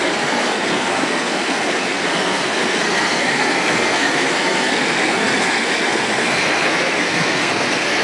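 Shallow, rocky river rushing steadily over stones.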